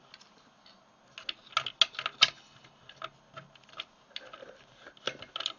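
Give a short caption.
Irregular small clicks and taps of the black plastic parts of an Agfa Rondinax daylight developing tank as a 35mm film cassette is fitted into its cassette chamber.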